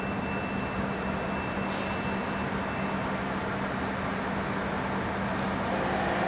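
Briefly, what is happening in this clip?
Mack dump truck's diesel engine running steadily with a constant hum as the truck creeps slowly forward.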